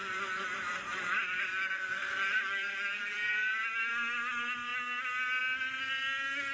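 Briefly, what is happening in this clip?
100cc two-stroke racing kart engine running hard, its high-pitched whine falling and climbing again and again as the revs drop and build through the corners and straights.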